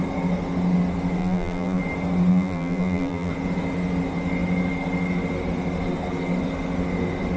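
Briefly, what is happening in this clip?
Steady mechanical hum: an unchanging low drone with a faint, thin high whine above it, like a running motor or ventilation unit.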